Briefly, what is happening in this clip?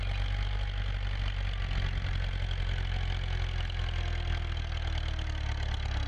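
International B-250's four-cylinder diesel engine running steadily under load as the tractor pulls a two-furrow reversible plough through the ground.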